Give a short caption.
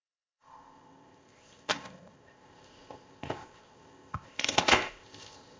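Kitchen knife chopping pumpkin and onion on a wooden chopping board.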